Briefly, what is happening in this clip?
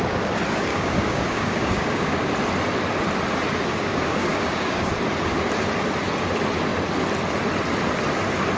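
Shallow mountain stream running over rocks, a steady, even rush of water.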